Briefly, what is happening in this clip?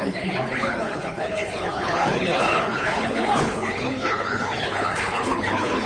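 Crowd chatter: many people talking over one another at once.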